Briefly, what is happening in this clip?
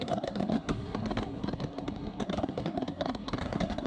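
Dense fireworks barrage.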